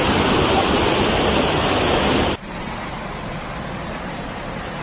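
Muddy floodwater pouring over a wall and rushing down a street: a loud steady rush. About two and a half seconds in it cuts off abruptly to a quieter steady hiss.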